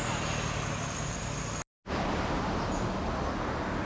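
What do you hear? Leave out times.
Large tour buses passing along a road.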